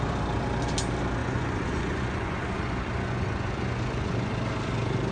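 An engine running steadily with a low drone, with a few light clicks about half a second and a second in.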